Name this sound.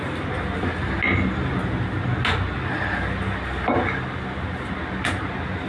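rolling pin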